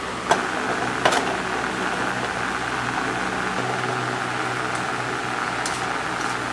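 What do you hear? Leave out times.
Steady whirring hum and hiss of a running electric fan.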